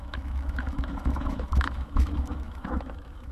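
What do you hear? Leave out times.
Mountain bike ride over a rough dirt trail heard through a bike-mounted camera: a constant deep rumble of wind and vibration on the microphone, with frequent rattles and knocks as the bike jolts over the ground.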